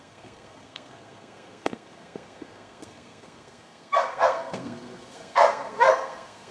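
A dog barks about four times, the barks starting about four seconds in.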